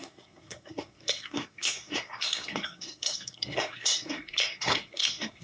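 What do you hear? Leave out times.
Close eating sounds: a fork tapping and scraping among boneless chicken wings in a cardboard takeout box and a small dip cup, with chewing in between. The sounds are quiet, short and irregular.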